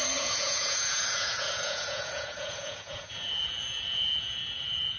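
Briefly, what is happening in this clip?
Battery-powered toy train running along plastic track: a small motor whirring under a steady hiss.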